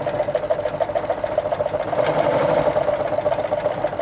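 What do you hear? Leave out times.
Brother Pacesetter ZU2-B605 sewing machine running at a steady speed and sewing a straight stitch, a fast, even clatter.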